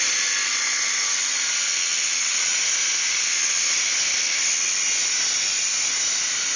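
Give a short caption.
Loud, steady television static: an even hiss like an untuned TV.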